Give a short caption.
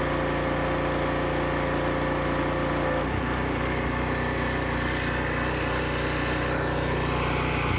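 Generac 2800 psi gas pressure washer running steadily while its wand sprays water. The engine and pump sound shifts a few times along the way.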